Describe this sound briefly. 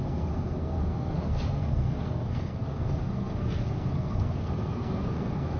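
Gillig Advantage hybrid city bus under way, heard from inside the passenger cabin: a steady low rumble of drivetrain and road.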